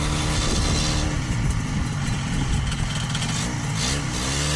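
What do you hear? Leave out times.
Buran snowmobile engine revving up and down again and again as the machine is worked around through deep snow.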